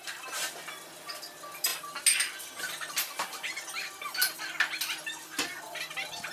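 Scattered clinks and clatter of dishes and cutlery, a short sharp tick every second or so.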